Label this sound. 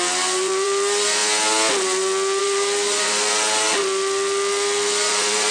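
race car engine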